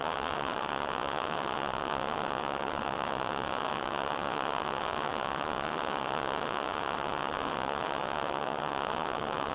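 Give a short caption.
Loud, steady rush of airflow noise picked up by a camera riding on a Multiplex Tucan radio-controlled model plane in flight, an even hiss with no clear motor tone.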